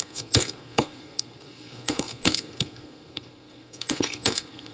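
Sharp clicks of a computer mouse and keyboard as paths are selected and deleted. They come irregularly, in small clusters, with short silences between.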